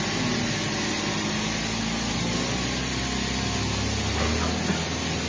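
Steady rushing of falling water from an artificial waterfall, over a low hum from the tour boat's motor. The deep part of the hum shifts about four seconds in.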